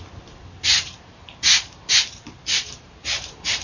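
Trigger spray bottle spritzing disinfectant onto a sneaker: about six short hissing sprays, roughly two a second.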